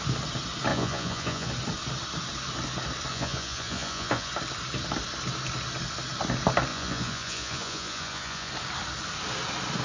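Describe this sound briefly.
A large bath sponge squeezed and rubbed in a sink of thick soap lather under a running faucet: a steady hiss of tap water and fizzing foam.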